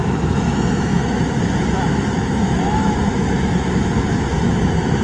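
Kobelco SK200 excavator's diesel engine running at a steady, even drone while its boom and bucket are held over the truck.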